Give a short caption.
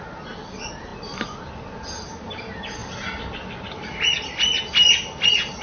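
Birds chirping and singing.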